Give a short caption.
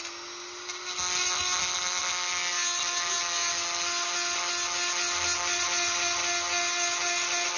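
Handheld rotary tool running at a steady high whine while its bit grinds down a bicycle derailleur extender (goat link) so it will sit closer against the frame's rear end.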